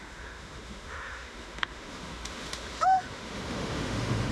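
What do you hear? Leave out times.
Beach surf washing ashore.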